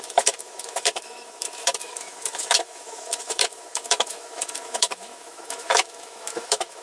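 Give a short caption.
Small metal rollers clinking as they are handled and set down one at a time on plywood.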